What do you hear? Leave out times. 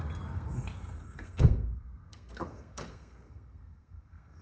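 Outside street noise with light clicks through an open glass storefront door.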